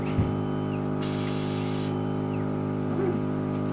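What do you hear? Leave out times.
ThinPrep T5 slide processor running.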